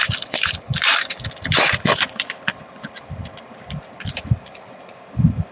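Foil wrapper of a football trading-card pack being torn open and crinkled, loudest about one and a half seconds in. Then the cards are handled with a few small ticks and rustles.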